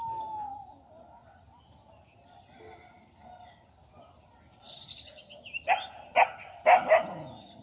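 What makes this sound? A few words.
dog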